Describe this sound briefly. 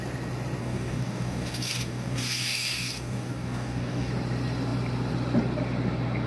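Kobelco SK140HD excavator's diesel engine running steadily under load, with several hissing, rattling rushes of crushed stone pouring from the bucket into a steel dump-truck body.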